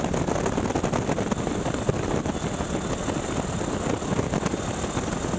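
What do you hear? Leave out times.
Boeing Stearman PT-17 biplane in steady flight, heard from the open cockpit: the radial engine and propeller running evenly under a heavy rush of wind.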